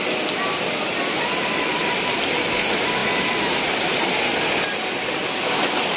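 Surf and wind on a shallow beach, a steady rushing noise; the wash of a wave grows louder and crackles about four and a half seconds in.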